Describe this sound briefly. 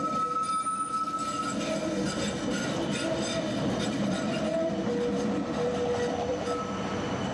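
Transtech Artic low-floor tram running past on curved track, its wheels squealing in thin, high, steady tones over the rumble of its running.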